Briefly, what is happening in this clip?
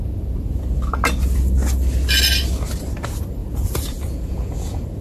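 Small handling noises of camp gear.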